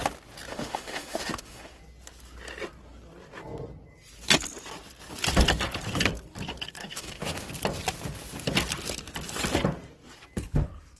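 Rummaging through rubbish in a bin: irregular rustling of plastic bags and the knocking and clattering of discarded items being shifted.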